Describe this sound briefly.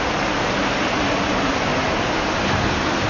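Steady, even rushing noise with no distinct events, at the same level throughout.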